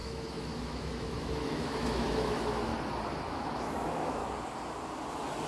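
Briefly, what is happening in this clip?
Highway traffic passing below, with tyre noise on the rain-wet road.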